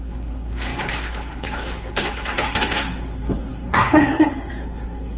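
People laughing: a run of short breathy bursts of laughter, then a louder burst about three and a half seconds in.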